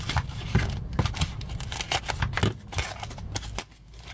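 White foam or fabric packing wrap and the plastic bag inside it rustling and crinkling as hands unwrap a parcelled toy. The sound is a run of quick, irregular crackles, easing off about four seconds in.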